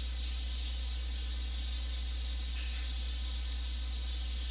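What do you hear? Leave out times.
Steady hiss with a constant low hum underneath: the background noise of the voice-over recording, with no other sound.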